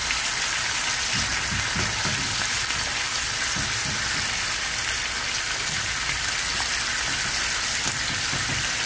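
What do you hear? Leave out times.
Thick slabs of pork belly sizzling in a frying pan, a steady crackle of spattering fat.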